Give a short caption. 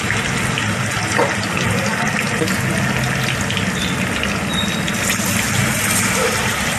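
Marinated fish steaks shallow-frying in hot coconut oil in a pan.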